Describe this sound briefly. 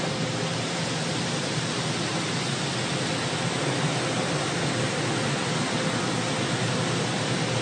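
Car wash equipment running with a steady rushing noise and a faint steady hum.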